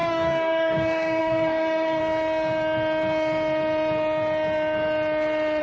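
Football radio commentator's long, loud "goooool" goal cry: one unbroken shouted note, held steady and sagging slightly in pitch.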